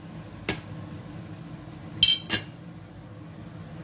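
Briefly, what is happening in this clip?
Kitchenware being knocked together.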